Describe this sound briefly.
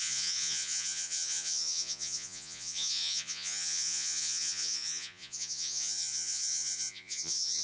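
Dense, continuous chorus of many small birds chirping in agitation, with rapid high-pitched repeated and upslurred notes. It is a bird-trapping lure call played to draw wild birds in.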